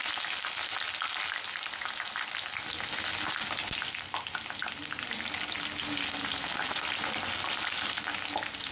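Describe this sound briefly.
Batter-coated ivy gourd slices deep-frying in hot oil: a steady, dense crackling sizzle as the pieces are still bubbling hard and not yet crisp.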